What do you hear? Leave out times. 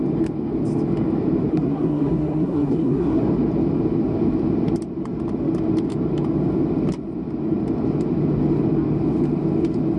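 Jet airliner cabin noise while taxiing.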